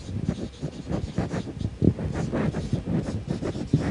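Marker pen writing on a whiteboard: a quiet run of short, irregular scratching strokes.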